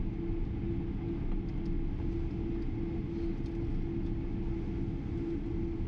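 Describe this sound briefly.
Cabin noise inside a Boeing airliner while it taxis: the jet engines and cabin air run steadily, with one constant humming tone through the noise and a few faint clicks now and then.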